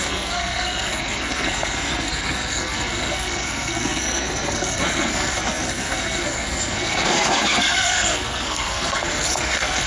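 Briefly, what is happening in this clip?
Axial XR10 radio-controlled rock crawler working over rock: a faint steady whine from its electric drivetrain.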